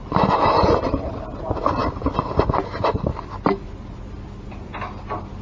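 Handling noise from a small camera being picked up and set into place: a burst of rubbing about half a second in, then a run of clicks and knocks, the sharpest about three and a half seconds in.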